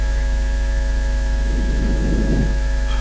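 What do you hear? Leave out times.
Steady low electrical mains hum with several faint fixed tones above it.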